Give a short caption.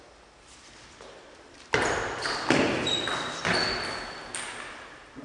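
Table tennis rally: the ball clicks sharply off bats and table, each hit ringing with a long echo in the sports hall.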